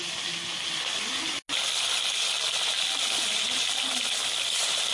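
Fish pieces frying in hot oil in an iron wok, a steady sizzle. It cuts out for an instant about one and a half seconds in and comes back a little louder.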